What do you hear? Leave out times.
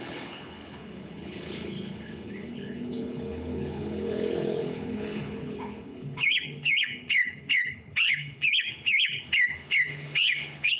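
Greater green leafbird (cucak ijo) calling in loud, sharp, rapid chirping notes.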